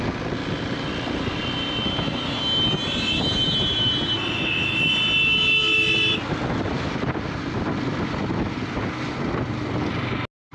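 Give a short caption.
Riding a Royal Enfield Himalayan, its single-cylinder engine running under steady wind noise.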